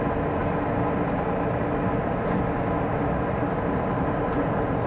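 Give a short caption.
Cabin noise inside a KTX-Sancheon high-speed train running at about 300 km/h: a steady rush of running and wind noise with a faint, even hum under it.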